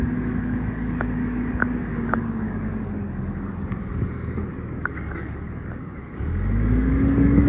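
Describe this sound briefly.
Manitou MLT634 turbo telehandler's diesel engine running steadily with a few sharp clicks.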